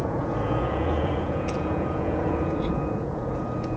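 Steady low outdoor rumble with a faint, even hum, like machinery or traffic in the distance, and a couple of faint ticks.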